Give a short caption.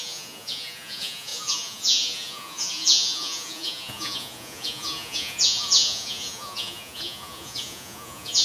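Birds chirping.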